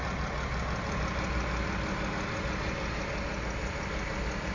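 Chrysler 3.6-litre Pentastar V6 idling with a bad misfire, getting worse as water goes into the cooling system. The sign of coolant getting into the cylinders past a cylinder head warped by overheating.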